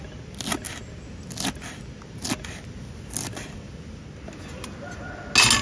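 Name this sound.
clicks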